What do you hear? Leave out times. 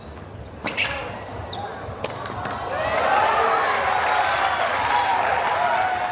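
Tennis rallies on a hard court: a run of racket-on-ball strikes and ball bounces.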